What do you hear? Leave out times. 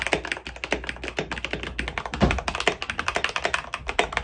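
Fast continuous typing on a mechanical keyboard, its key clicks running dense and even, first on a bare wooden desk and later on a folded moving blanket.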